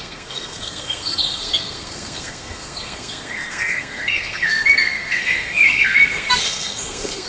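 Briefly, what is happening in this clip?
Small birds chirping and calling in repeated short bursts, over a steady outdoor background hiss.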